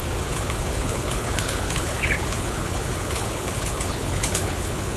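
Rural outdoor ambience: a steady low hiss with scattered small clicks and a brief bird chirp about two seconds in.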